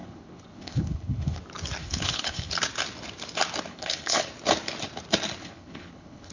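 Plastic wrapper of a Diamond Kings baseball card pack torn open by hand, crinkling in a dense run of sharp crackles from about half a second in. A single short tap right at the start.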